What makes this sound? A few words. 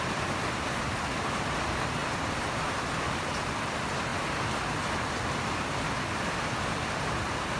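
pool ball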